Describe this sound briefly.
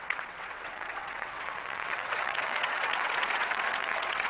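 A large theatre audience applauding steadily.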